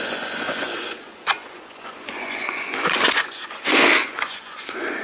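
A Parson Russell terrier sniffing with its nose down in the snow: a few short sniffs, the loudest about four seconds in, and one sharp click about one and a half seconds in.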